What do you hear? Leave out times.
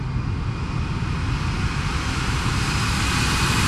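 Saab JAS 39 Gripen fighter's jet engine running as the jet taxis, a steady rushing noise with a faint high whine, growing louder throughout.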